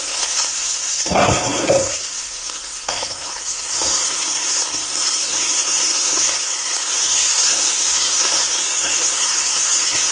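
Julienned potatoes sizzling steadily in hot oil in a frying pan, stirred with a wooden spatula. A louder knock about a second in, and a few short scrapes as the spatula moves.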